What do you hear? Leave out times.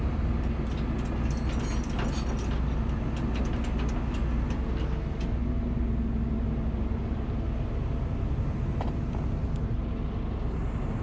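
Ratchet of a wheel tie-down strap on a flatbed tow truck being worked: irregular clicking and rattling over a truck engine running steadily.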